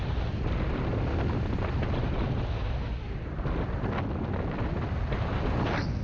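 Airflow from paraglider flight buffeting the microphone: a loud, steady, deep rush, with a stronger gust about five and a half seconds in.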